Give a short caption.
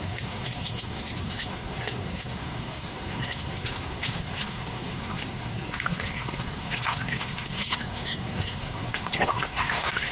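Water splashing and dribbling in irregular bursts as a raw pig's head is rinsed by hand in a shallow river and lifted out.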